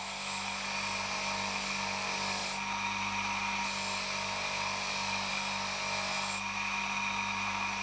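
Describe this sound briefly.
Electric bench motor running with a knife blade held against its spinning wheel: a steady motor hum under a continuous rubbing, grinding hiss as the steel is worked. The grinding dips briefly a few times in the later part as the blade is lifted and repositioned.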